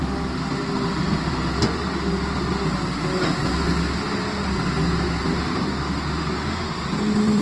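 Caterpillar tracked excavator's diesel engine running steadily under load as the machine digs and swings its bucket, with a couple of faint knocks from the working gear. The engine note swells briefly near the end.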